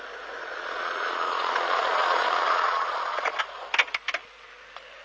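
A vehicle's noise swelling as it approaches and then fading away, followed about three and a half seconds in by a quick cluster of sharp clicks and knocks.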